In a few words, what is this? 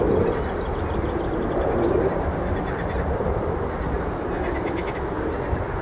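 airplane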